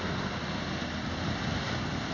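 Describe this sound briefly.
Nissan Terrano's TD27T turbodiesel engine running under load as the 4x4 drives through a flooded, muddy track, with a steady wash of water and mud splashing against the body and tyres.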